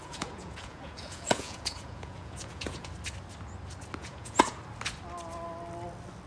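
A ball being hit back and forth in a rally: two sharp, loud hits about three seconds apart, with fainter knocks and bounces between them. A short, steady squeal sounds about five seconds in.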